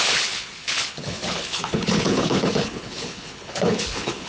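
Plastic air-pillow packing crinkling as it is pulled out of a long cardboard shipping box, loudest at the start, then softer rustling and handling of the box with a single knock near the end.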